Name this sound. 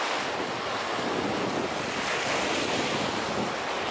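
lake waves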